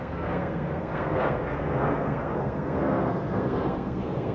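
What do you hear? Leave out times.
Jet aircraft passing overhead.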